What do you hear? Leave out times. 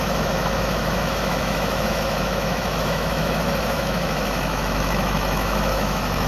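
JCB 3DX backhoe loader's diesel engine running steadily under load while its rear backhoe arm digs into the soil of a hillside cut.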